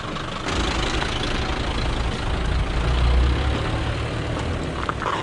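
Engine of a military off-road vehicle running as it rolls slowly past at close range; the low engine sound swells about a second in, is loudest around three seconds in, then eases off.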